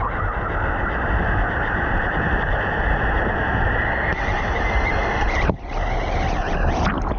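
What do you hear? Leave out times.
Water rushing down a water-slide flume, with a rider's body sliding through it, heard close up from a camera carried by the rider.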